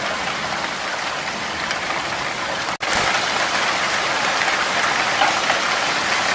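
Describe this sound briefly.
Heavy rain falling steadily, a dense even hiss of drops.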